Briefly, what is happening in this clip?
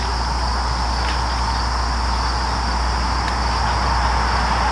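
Late-summer evening chorus of crickets and other insects, a steady high-pitched trill.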